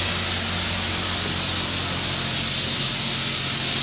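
Paint spray gun spraying automotive primer with a steady airy hiss. A short louder burst comes right at the start, and a longer louder pass begins about two and a half seconds in.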